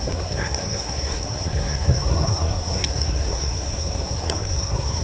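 Insects trilling in one steady, unbroken high-pitched drone, over a faint low rumble.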